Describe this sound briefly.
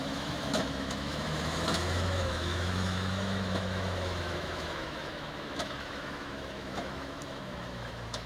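Land Rover engine running under load and revving as the vehicle drives through a muddy pond, with water splashing.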